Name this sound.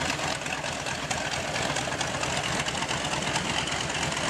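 airplane engine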